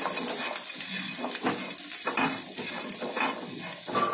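Spatula stirring and scraping boiled chickpeas and grated coconut around a non-stick frying pan, with several scraping strokes over a light sizzle from the still-hot pan.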